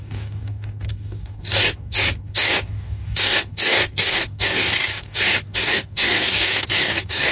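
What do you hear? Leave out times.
Power drill with a concrete bit boring into a concrete pad. It starts with a string of short trigger bursts.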